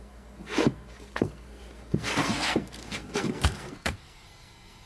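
A heavy metal door being worked open: a rushing scrape followed by several sharp clicks and knocks, with a deep thump about three and a half seconds in, over a low steady hum.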